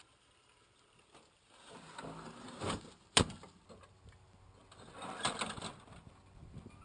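Old metal oven door on a homemade smoker being handled: rustling, then a single sharp metal clack about three seconds in as the door is shut, followed by more rustling.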